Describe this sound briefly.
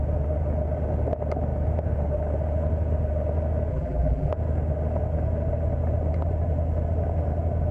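Honda CB650F's inline-four engine running at low, steady revs while riding slowly down a gravel track, with gravel crunching under the tyres and a few small stone ticks.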